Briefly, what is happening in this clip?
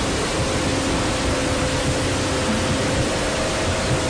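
Harsh, steady static-like noise at full loudness, with faint held tones underneath: a logo soundtrack boosted and distorted until it is mostly noise.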